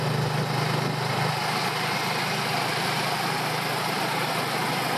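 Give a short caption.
Small motor scooter engine running steadily under way, with road and wind noise.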